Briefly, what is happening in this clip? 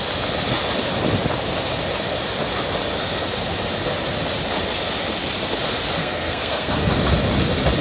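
CN freight train of tank cars rolling past, its wheels giving a steady rumble and rail noise with a thin high steady tone and a few clacks.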